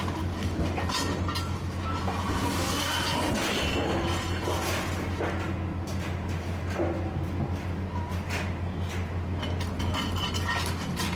多良村, Taimali Township - Road Construction
Road Construction, traffic sound, The weather is very hot
Zoom H2n MS +XY